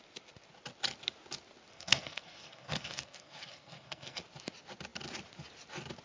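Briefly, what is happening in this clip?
Handling noise.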